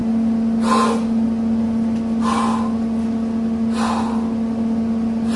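A man taking deep calming breaths, four in a row about a second and a half apart, over a steady low hum.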